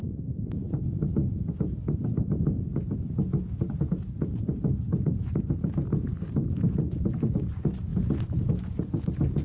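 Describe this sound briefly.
A child's footsteps on dry dirt and gravel: a quick, irregular run of crunching steps over a steady low rumble.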